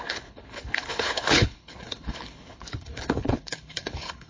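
Cardboard and plastic blister packaging being torn open by hand, with a loud rip about one and a half seconds in, followed by plastic crinkling and scattered clicks as the action figure is pulled free.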